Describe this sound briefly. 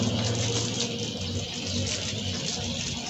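A thin stream of water from a garden hose nozzle pattering steadily onto a wet shaggy rug, faint.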